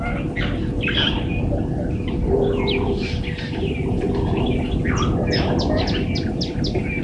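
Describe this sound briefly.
Many wild birds chirping and calling, short calls overlapping throughout, over a low rumbling noise and a faint steady hum.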